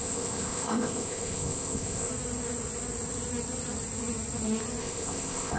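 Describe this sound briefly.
Honeybee swarm humming steadily as it settles at the entrance of a hive box.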